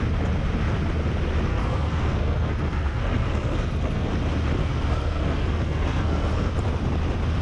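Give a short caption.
Steady wind rushing over a helmet- or bike-mounted GoPro microphone, over the low drone of a Honda ST1300 Pan European's V4 engine cruising at road speed.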